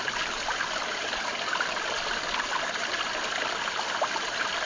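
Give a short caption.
Small rocky woodland stream rushing and splashing over rocks and little cascades.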